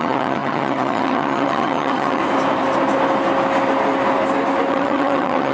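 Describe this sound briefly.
Steady equipment noise inside an E231 series electric train carriage standing at a station: ventilation rush with a few steady hum tones.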